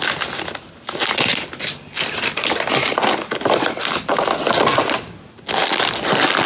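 Plastic snack wrappers crinkling as candy packets are handled and shuffled, in irregular spells with brief pauses about a second in and again near the end.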